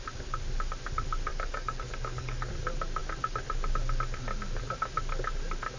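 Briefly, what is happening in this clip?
Inside a 4x4 driving a rough, muddy off-road track.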